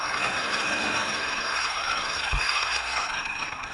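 Precision Matthews PM-1127 metal lathe running with its spindle turning, a steady gear-driven mechanical whir with a faint high whine, fading away near the end as the spindle winds down.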